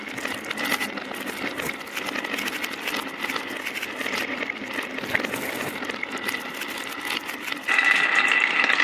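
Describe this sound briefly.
Glass marbles rolling and clattering down wavy wooden slope tracks in a continuous rattle of clicks.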